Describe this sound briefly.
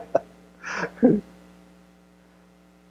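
A man laughing.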